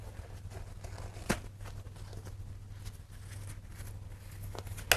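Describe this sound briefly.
Scattered clicks and knocks of hands and tools working under a motorcycle, with a plastic tub set down beneath it to catch the coolant.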